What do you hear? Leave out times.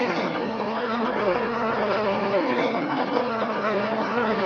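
Steady, unbroken engine drone with a constant low hum.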